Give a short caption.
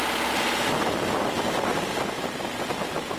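Hürlimann D70 tractor's diesel engine running steadily while driving along the road.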